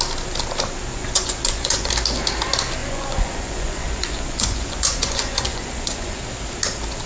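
Typing on a computer keyboard: faint, irregular keystrokes coming in short runs as code is entered.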